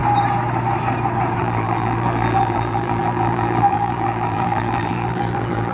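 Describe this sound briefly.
Diesel engine of a Komatsu D20P bulldozer running steadily at work.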